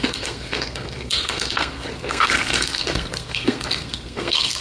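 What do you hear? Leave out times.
A person biting and chewing crispy fried chicken close to the microphone: irregular crunches of the breaded crust with soft chewing, a few louder crunches among them.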